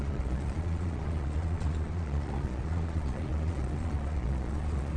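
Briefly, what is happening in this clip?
Hino AK8 diesel bus under way: a steady, heavy engine and road rumble.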